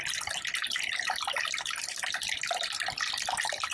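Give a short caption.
Small forest stream babbling and trickling steadily, a mostly high-pitched splashing with its low end thinned out by noise reduction.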